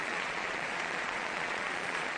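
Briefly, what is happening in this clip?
Concert hall audience applauding, a steady, sustained round of clapping from a large crowd.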